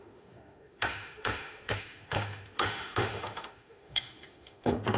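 Hammer striking the metal striking cap of a Milwaukee bevel edge chisel driven into a wood block: six sharp blows about half a second apart, a few light taps, then two more blows near the end, each with a brief ring.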